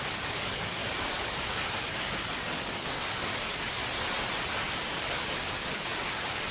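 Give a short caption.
Loud, steady static noise spread evenly from low to high pitches.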